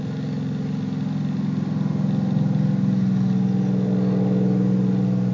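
Supermarine Spitfire's V12 piston engine running as the plane flies past overhead, a steady low engine note that grows louder over the first couple of seconds and then holds.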